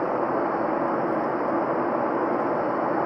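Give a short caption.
Steady cabin noise inside a Boeing 737-900: the even rush of its CFM56-7B jet engines and airflow, with a steady hum.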